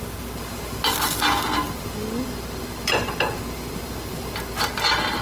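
Metal spoon scraping and clinking against a cast-iron bánh khọt pan three times as fried cakes are pried out of their wells. A faint steady sizzle of frying runs underneath.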